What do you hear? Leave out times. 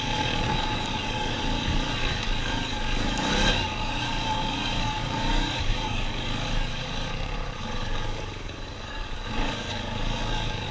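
Four-wheeler (ATV) engine running steadily as it rides a rough dirt trail, with about three brief knocks over the bumps.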